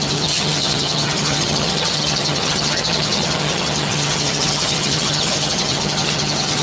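Small ground firecrackers burning on concrete: a steady fizzing crackle, with one sharper pop just under half a second in.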